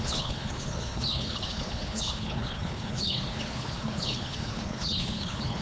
Platanias, Crete, at the graveyard
soundscape of Platanias from the top hill